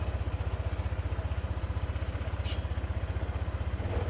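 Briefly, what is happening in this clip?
Honda PCX 125 scooter's single-cylinder four-stroke engine running after an oil change, idling steadily with about six short throttle blips that rev it up and let it fall back.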